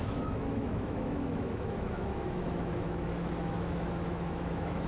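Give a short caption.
Volvo B9TL double-decker bus's diesel engine and drivetrain heard from inside the passenger cabin, a steady rumble with a pitch that rises and falls several times as the bus accelerates and changes speed.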